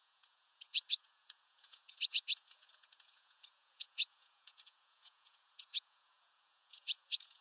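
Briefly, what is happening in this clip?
European goldfinches at a sunflower-seed feeder: short, sharp, high ticks and chirps in quick irregular clusters of a few at a time, with brief pauses between.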